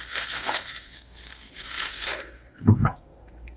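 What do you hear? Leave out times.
Close-miked eating of crunchy fried food: sharp bites and chewing.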